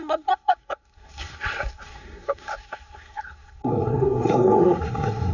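A dog giving a quick run of short, high calls, followed by scattered calls. About three and a half seconds in, a loud rushing noise takes over.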